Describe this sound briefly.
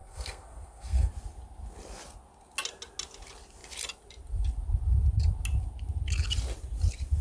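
Scattered small clicks and crunches from an archer shifting on packed snow and handling his bow and arrows.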